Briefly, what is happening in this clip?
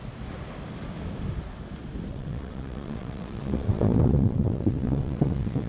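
Wind buffeting the microphone on the shore over small waves breaking at the water's edge.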